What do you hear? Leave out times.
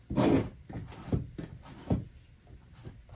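About four short rubbing strokes across a painted collage canvas, as fresh paint is wiped and brushed over.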